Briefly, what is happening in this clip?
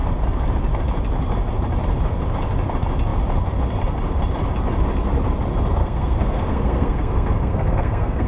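Freight train of covered hopper cars rolling past a railroad crossing: a steady rumble and rattle that grows slightly louder as the bicycle closes in on the tracks.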